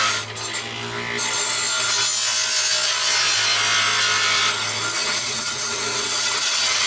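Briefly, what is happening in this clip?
Bench grinder running with a steady motor hum while a piece of steel is pressed against the spinning wheel.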